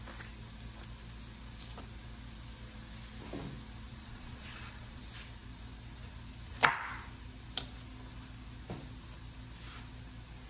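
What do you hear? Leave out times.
Chef's knife cutting through an onion onto a wooden cutting board.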